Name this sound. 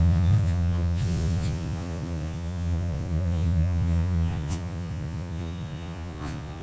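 vehicle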